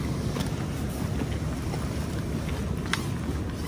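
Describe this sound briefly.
Steady low rush of wind and swollen river water, with scattered sharp clicks at irregular intervals.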